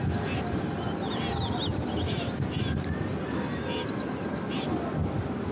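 Birds chirping and calling: short, high chirps and quick repeated calls about once a second, over a steady low outdoor rumble.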